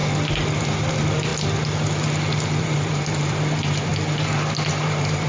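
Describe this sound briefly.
Pakora batter deep-frying in hot oil: a steady sizzle with scattered crackling pops as spoonfuls of batter are dropped in.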